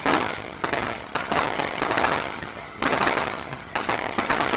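Aerial firework shells bursting: many sharp bangs in quick succession, several packed into rapid crackling clusters, with a rolling rumble between them.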